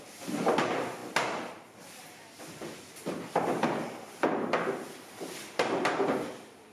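A series of knocks and scrapes, about eight of them, each starting suddenly and fading within about half a second, like something hard being slid and set down again and again.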